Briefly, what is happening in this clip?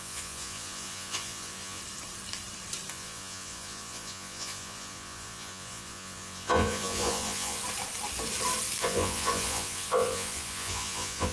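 Garlic and ginger sizzling in hot oil in a metal pot as a wooden spoon stirs them, scraping and knocking against the pot. The knocks come in spells.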